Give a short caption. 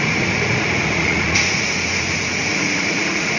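Steady machine hum and hiss.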